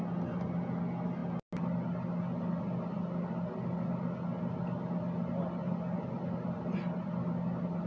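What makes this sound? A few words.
machine hum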